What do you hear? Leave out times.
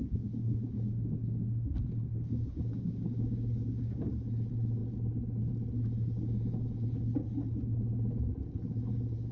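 Boat's outboard motor running steadily at low speed, a constant low hum with rumble under it.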